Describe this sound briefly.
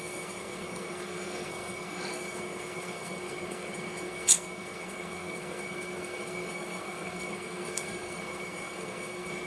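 Steady room hum with a thin high whine over it, broken by a few sharp clicks of small metal tools against the table.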